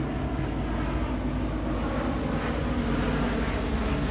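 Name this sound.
gong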